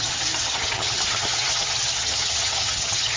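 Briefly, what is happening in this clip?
Pieces of fish frying in hot oil in a metal karai.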